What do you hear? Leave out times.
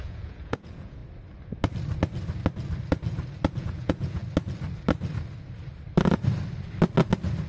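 Daytime aerial fireworks: shells bursting overhead in a dense run of bangs and cracks, one after another, with a low rumble between them.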